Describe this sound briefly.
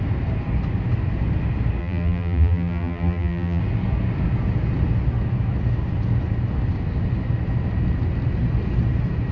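Taiwan High Speed Rail 700T trainset heard from inside the passenger cabin at speed: a steady low rumble with a faint, thin, steady whine above it.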